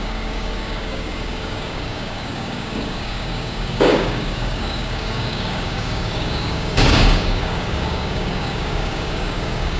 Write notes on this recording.
soundmap: cologne/ nrw, sb wäscherei am ubierring, köln sued, mittags, project: social ambiences/ listen to the people - in & outdoor nearfield recordings